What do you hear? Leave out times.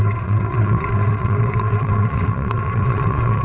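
Mountain bike rolling fast over stone paving, with wind buffeting the camera's microphone.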